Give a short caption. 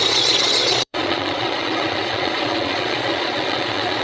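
Homemade metal lathe running and cutting a spinning metal workpiece: a loud, steady machining noise with a high-pitched edge.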